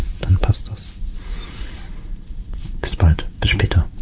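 A man's voice close to the microphone, making a few short, quiet murmurs and mouth clicks without clear words: a brief one about half a second in and a cluster near the end.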